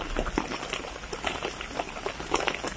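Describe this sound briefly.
Heavy rain falling on a flooded street, a dense, irregular pattering of drops hitting standing water.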